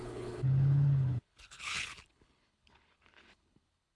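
A metal lathe running, with a loud low motor hum for under a second that cuts off suddenly. Then a single short crunch, like a bite into something crisp, followed by a few faint crackles.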